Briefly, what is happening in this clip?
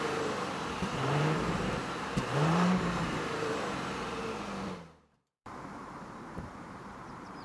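Audi Q7 55 TFSI e's 3.0-litre turbocharged V6 petrol engine revved repeatedly while parked, heard from behind at exhaust height: a series of throttle blips, each rising, held briefly at high revs and dropping back to idle.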